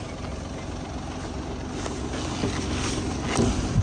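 Daihatsu Hijet kei truck running low and steady, with two sharp knocks near the end.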